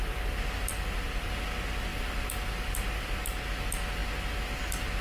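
Computer mouse clicking: about seven short, sharp clicks at uneven intervals, most of them between two and five seconds in, over a faint steady hum.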